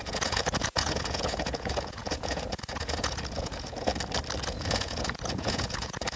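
Scooter in motion with no suspension: a steady rumble and rattling from the wheels over the pavement, mixed with wind on the microphone. The sound drops out briefly about a second in.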